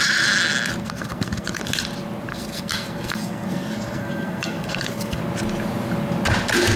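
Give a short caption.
Plastic toy monster trucks being handled, with clicking and rattling of plastic parts.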